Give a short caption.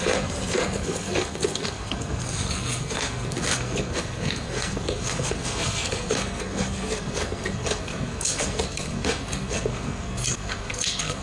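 Chewing and crunching shaved ice close to the microphone.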